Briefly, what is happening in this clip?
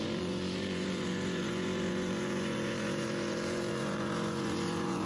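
Pickup truck engines held at high revs under full load, pulling a weight-transfer sled.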